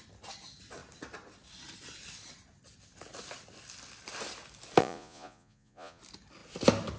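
Small cardboard product box being opened by hand: soft rubbing and scraping of the card flaps, with two sharp knocks about five and seven seconds in. Near the end, a bubble-wrapped item is drawn out of the box.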